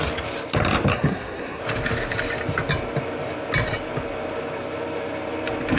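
Metal clinks and clunks as a 4L60E automatic transmission's input and reverse drum assembly is worked out of its aluminium case by hand, the loudest knock about half a second in and a few lighter ones after, over a steady hum.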